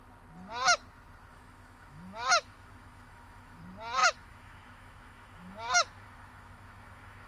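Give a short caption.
Canada goose honking.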